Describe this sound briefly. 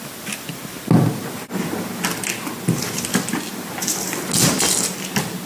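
Oriental shorthair cat batting a small toy mouse across sofa upholstery: irregular soft thumps and scratchy rustles of paws and toy on the fabric.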